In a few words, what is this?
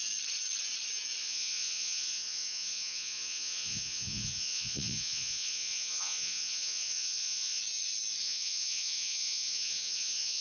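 hair clippers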